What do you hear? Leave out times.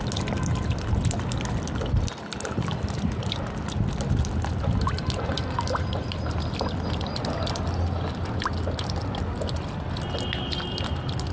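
Water jets from a small solar-powered floating fountain pump falling back into a tub of water: a steady splashing of many small droplets.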